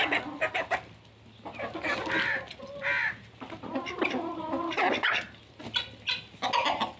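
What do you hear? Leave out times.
Free-range chicken flock, hens and a rooster, clucking and calling over and over in bunches as they feed, with short sharp clicks among the calls.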